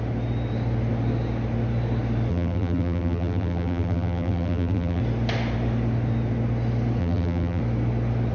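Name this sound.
spray gun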